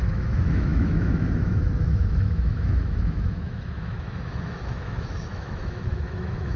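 Wind buffeting the microphone and tyre rumble from riding an electric scooter on a road, louder in the first half, with a faint steady motor whine underneath.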